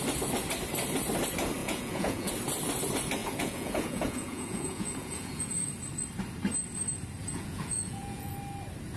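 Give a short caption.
Passenger coaches of a train rolling past close by, wheels clattering over rail joints with some squeal.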